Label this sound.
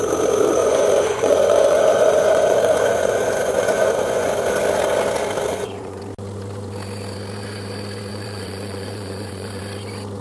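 lathe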